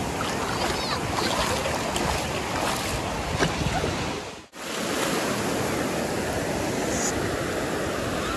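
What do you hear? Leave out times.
Sea surf washing in over shallow sand in a steady, foaming wash.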